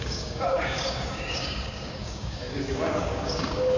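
A hard handball pelota being struck by hand and smacking off the frontón wall and floor in a rally, with voices.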